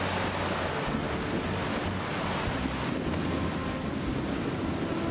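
Steady surf washing on the beach, with wind buffeting the microphone in low gusts.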